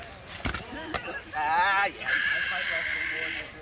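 Two sharp hits of padded weapons on shields, then a person's high-pitched wavering cry that flattens into a long held shrill note.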